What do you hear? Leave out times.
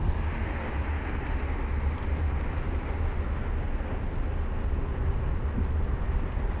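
Wind noise on the microphone of a camera on a moving bicycle, a steady low rumble, with the noise of road traffic around it.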